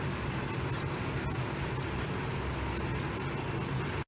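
A pot of milky broth simmering on the stove: a steady low hiss with light, even ticking of small bubbles popping, about five a second.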